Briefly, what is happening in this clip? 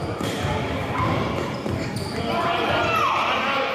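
Basketball being dribbled on a hardwood gym floor during play.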